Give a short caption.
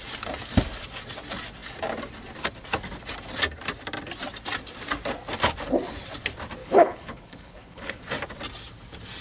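Hard plastic lower steering-column cover of a 1996 Chevrolet Suburban being worked loose by hand: irregular clicks, knocks and plastic rubbing on plastic as its hooks and lip come free, with a few louder snaps along the way.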